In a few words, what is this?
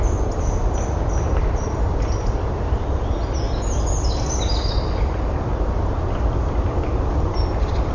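birds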